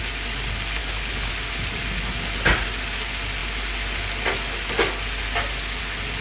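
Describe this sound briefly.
Chicken pieces sizzling steadily as they fry in a square pan.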